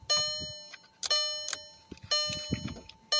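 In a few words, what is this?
cluster chime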